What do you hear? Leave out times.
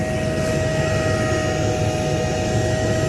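Tractor and its seeding implement running steadily at a working idle: a low engine drone with a steady high whine over it. The noise is loud and unchanging.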